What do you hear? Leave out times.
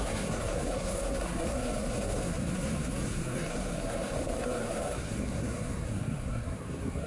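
Honda CBR 250 sport-bike engine under way, its note climbing as it pulls.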